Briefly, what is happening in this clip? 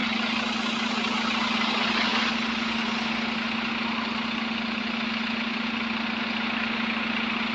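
Articulated Irisbus Iveco Citelis city bus idling at a stop with a steady engine hum.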